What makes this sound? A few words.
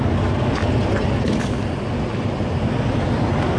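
vehicle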